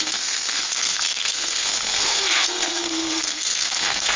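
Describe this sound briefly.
Dragon GTRV2 electric scooter riding over a dirt trail: tyres crunching over dirt, leaves and sticks, with constant clattering rattles from the scooter.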